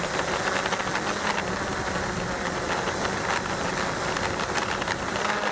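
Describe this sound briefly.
Multirotor drone's motors and propellers humming steadily, picked up by the onboard camera's microphone. The pitch shifts in small steps as the motors adjust.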